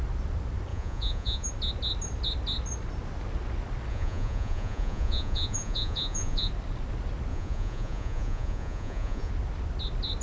birds and waves
the city, the country & me: march 6, 2013